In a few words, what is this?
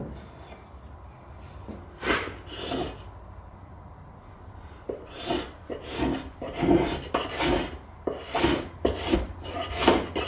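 sanding block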